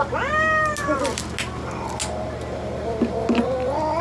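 A cat held down on an exam table gives two long, drawn-out meows, the first rising then falling in pitch, the second rising near the end. Between them come a few sharp clicks.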